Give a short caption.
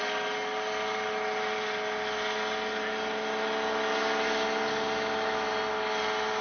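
Parasport Fun-Alu 125 paramotor's two-stroke engine and propeller droning steadily in flight.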